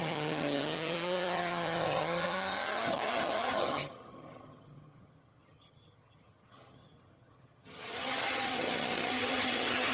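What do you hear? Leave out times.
Twin-turbocharged, nitrous-fed 8.3-litre V10 of a Dodge Viper SRT10 revving hard through drifts and donuts, the engine pitch rising and falling with the tyres squealing as they spin.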